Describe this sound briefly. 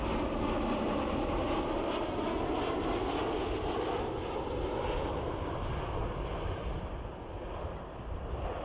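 Jet engines of a Boeing 737-800 on landing approach, its CFM56-7B turbofans passing low overhead.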